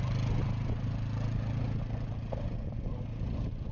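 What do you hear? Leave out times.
Polaris Sportsman 570 ATV's single-cylinder engine running steadily close by.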